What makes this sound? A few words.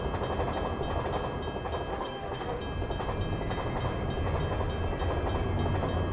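train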